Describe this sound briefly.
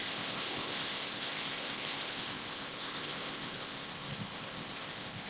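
Grain cleaning machine (6FW-G13) running on shelled corn: a steady rushing hiss.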